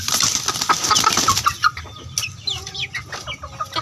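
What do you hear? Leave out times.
A flock of young Indonesian native chickens (ayam kampung) clucking and chirping with many short calls.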